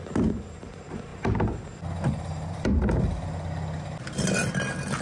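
Large blue plastic tub knocked and set down on asphalt: three hollow thumps, about a second apart. Near the end a steady machine-like drone starts up.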